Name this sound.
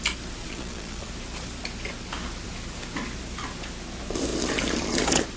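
slurping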